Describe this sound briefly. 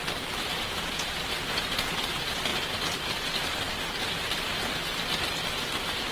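Steady rain: an even hiss with faint, scattered drop ticks, unchanging throughout.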